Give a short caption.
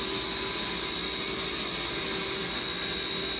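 Sharp SV-2414S-IF vertical machining center running its demo cycle, spindle turning at about 4,250 rpm: a steady whir with a constant high whine.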